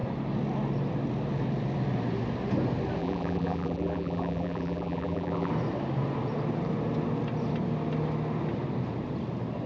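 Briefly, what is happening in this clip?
Street noise of many people talking together over a running motor vehicle engine.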